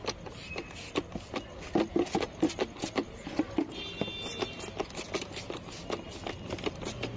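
Plastic trigger spray bottle of alcohol being squeezed, a run of irregular sharp clicks several times a second.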